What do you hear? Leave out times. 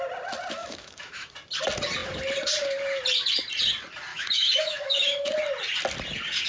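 Canaries singing in long runs of rapid, high trills.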